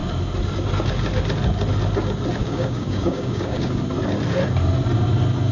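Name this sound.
sewing machine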